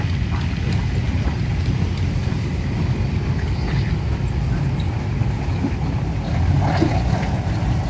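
Antique steam traction engines running as they drive past: a steady low rumble.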